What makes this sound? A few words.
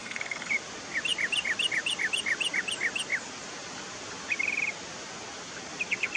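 bulbul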